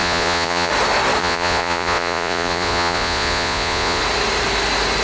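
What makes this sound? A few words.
vehicle noise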